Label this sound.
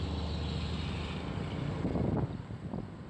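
truck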